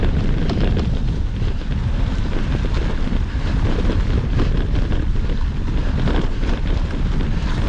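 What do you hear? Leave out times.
Wind buffeting the microphone, a steady low rumble throughout, with scattered knocks and three brief bursts of higher hiss.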